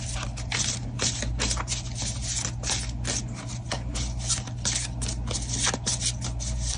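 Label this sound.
playing cards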